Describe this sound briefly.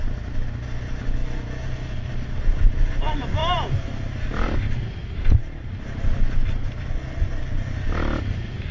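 Off-road motorcycle engine running on a trail ride, its pitch rising and falling with the throttle.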